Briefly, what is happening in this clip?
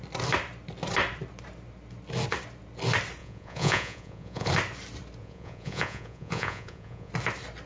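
A kitchen knife slicing and dicing a red onion on a cutting board.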